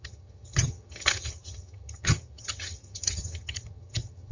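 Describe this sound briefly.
A large mass of pink slime squeezed, folded and stretched by hand on a countertop, making a fast run of sharp clicks and pops as trapped air bursts, with soft thumps as it is pressed down.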